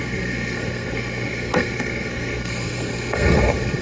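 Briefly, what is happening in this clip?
Glass marbles being set down by hand on a pegboard and tapping against each other, giving a few sharp clicks.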